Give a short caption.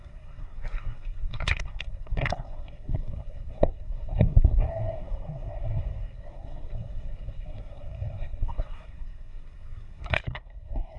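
Water gurgling and sloshing around a camera moved underwater through a flooded boat cabin, with repeated sharp knocks and bumps from the camera being handled and touching the boat.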